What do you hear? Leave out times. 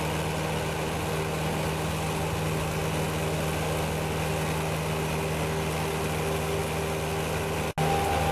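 Berti E-Trail remote-controlled tracked flail mulcher running steadily as it mulches grass and brush.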